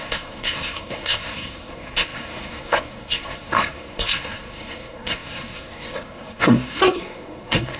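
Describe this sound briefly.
Aluminium shovel scraping and scooping through a heap of ground tobacco at a snuff mill, giving irregular metallic scrapes and clinks as the blade digs and knocks.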